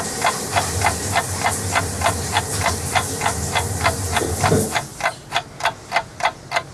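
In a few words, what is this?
clock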